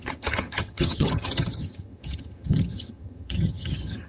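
Crinkling and tearing of a trading card pack's foil wrapper as it is ripped open by hand: irregular crackles and rustles, busiest in the first couple of seconds, then a few shorter bursts.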